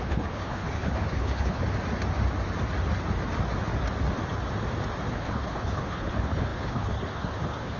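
Dense splashing of a large pack of open-water swimmers churning the water with their arm strokes and kicks, a steady hiss of spray.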